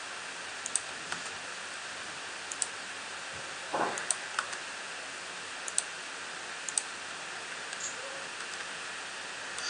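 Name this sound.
computer mouse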